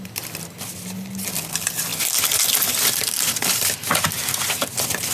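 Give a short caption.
Packaging being handled.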